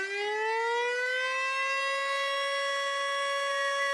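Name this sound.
siren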